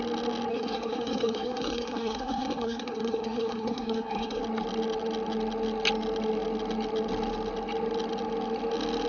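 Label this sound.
mechanical hum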